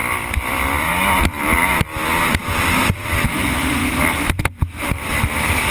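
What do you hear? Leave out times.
Motocross bike engine heard from a camera mounted on the bike, revving up and down as the rider works the throttle, with frequent sharp knocks from the rough track.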